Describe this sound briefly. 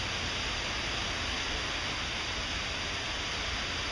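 Heavy hurricane rain pouring steadily, with gusting wind.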